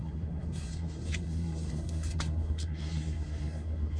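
A car engine idles with a steady low hum, heard from inside the parked car's cabin. A few faint clicks are heard over it.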